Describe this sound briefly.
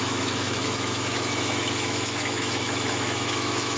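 Homemade waste-oil biodiesel processor running: a one-horsepower electric motor turns a GM power steering pump that pushes oil up to a centrifuge. The result is a steady mechanical hum with a hiss of circulating oil.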